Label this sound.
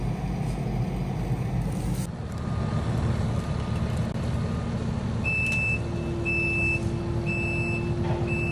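track loader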